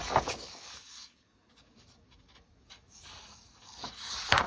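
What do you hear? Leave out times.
Sheets of printer paper rustling and sliding against each other as they are handled and lifted, in several bouts.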